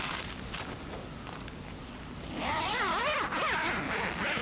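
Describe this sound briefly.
A zipper being pulled in a few quick uneven strokes, its buzzing pitch rising and falling with the speed of the pull, after some soft fabric rustling.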